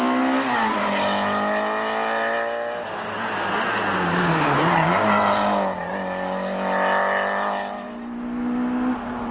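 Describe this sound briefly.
Peugeot 205 rally cars driven flat out on a stage, engines revving hard and falling back through gear changes as several cars pass in turn.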